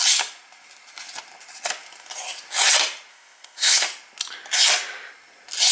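Razor-sharp blade of a handmade O1 carbon-steel Scagel-style knife slicing slivers off the edge of a sheet of paper as a sharpness test: a series of short hissing cuts about a second apart.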